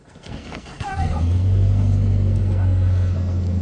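A low, steady motor hum starts suddenly about a second in and holds without change. Just before it there is a brief high-pitched voice call.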